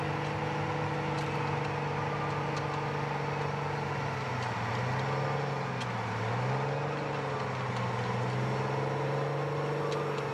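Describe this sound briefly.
Tracked armored vehicles' diesel engines running as they drive over dirt.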